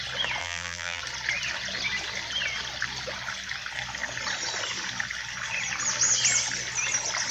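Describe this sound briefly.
Runoff water spilling from a drain pipe into a pond after rain: a steady splashing trickle.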